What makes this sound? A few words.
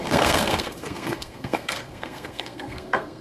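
plastic bag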